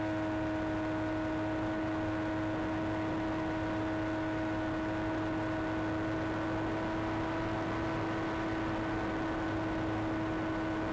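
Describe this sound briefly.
Powered glider's motor running steadily in flight, heard from the onboard camera as one held, even whine with overtones.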